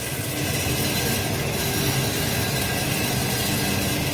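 Double-chamber popcorn roaster machine running, its rotating drum turning with a steady mechanical running noise as maize kernels are fed through it to roast.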